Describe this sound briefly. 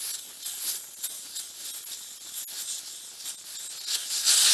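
Air escaping from a motorcycle's front tyre valve as the tyre is let down.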